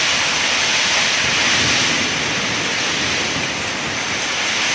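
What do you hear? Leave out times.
Heavy rain falling steadily in a strong wind, a continuous hiss.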